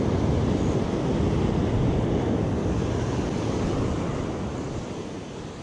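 Ocean surf breaking and washing up a sand beach, with wind on the microphone; the rush is loudest for the first few seconds and then fades toward the end.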